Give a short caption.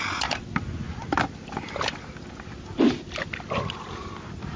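Wet handling of live fish in muddy water and a plastic bucket: scattered sharp clicks and slaps.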